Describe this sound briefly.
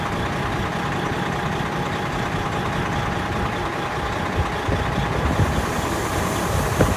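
Heavily loaded semi truck's diesel engine working hard.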